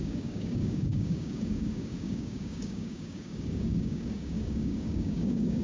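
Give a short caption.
Thunder rolling in long low rumbles over steady rain.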